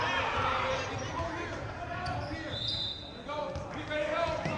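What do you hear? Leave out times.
Basketball bouncing on a hardwood gym floor during a children's game, with overlapping voices of players and spectators calling out.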